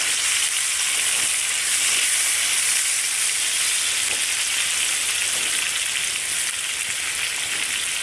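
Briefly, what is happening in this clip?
Hot fat sizzling and crackling in a cast-iron skillet as food fries.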